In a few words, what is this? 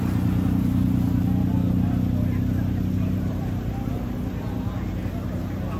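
vehicle engine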